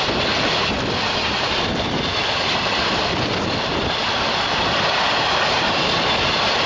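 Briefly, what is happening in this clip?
Long coal-loaded freight train of open steel wagons rolling past close by at speed: a steady rumble and clatter of steel wheels on the rails, with a rhythmic clickety-clack as the wheels cross the rail joints.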